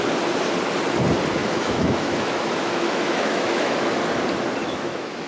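Wind and choppy open water: a steady rushing noise with a faint steady hum under it and a couple of brief low thumps early on. The sound fades out over the last second or so.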